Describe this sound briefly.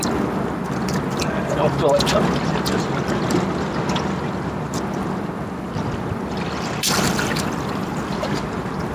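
Gentle water lapping at a rocky shoreline with light outdoor air noise, while a crab trap line is handled. A few sharp clicks and knocks.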